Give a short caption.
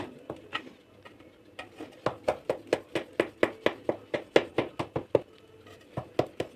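Large knife cutting a soft sponge cake in an aluminium cake pan.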